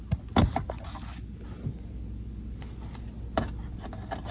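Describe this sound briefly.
Hands handling dishwasher wiring and a plastic wire-harness connector: scattered small clicks, rubs and scrapes.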